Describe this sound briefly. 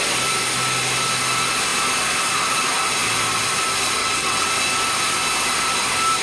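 Sawmill band saw headrig running and cutting meranti timber.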